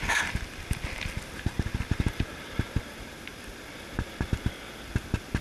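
A brief rustling scrape, then a series of soft, low thumps at irregular spacing, in two clusters.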